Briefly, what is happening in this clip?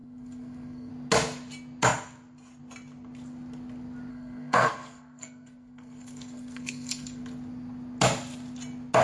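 A cleaver chopping the beaks off raw duck heads on a chopping block: six sharp chops at uneven intervals, over a steady low hum.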